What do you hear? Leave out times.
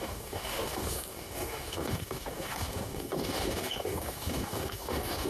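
Water splashing and lapping around a kayak, with wind buffeting the microphone in uneven gusts.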